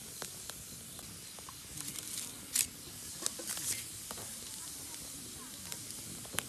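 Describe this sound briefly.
Split firewood burning in a metal fire pit.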